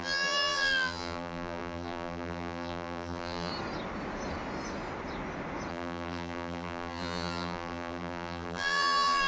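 Goat bleating loudly twice, each call about a second long and several seconds apart, with fainter, higher bleats in between.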